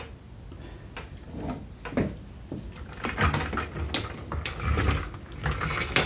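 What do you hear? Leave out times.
Hard plastic toy parts clicking and knocking as the sections of a large action figure's staff are pushed together and fitted into its hand.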